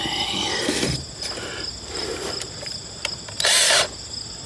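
Crickets chirping steadily in the background, with one short burst of noise about half a second long a little under four seconds in.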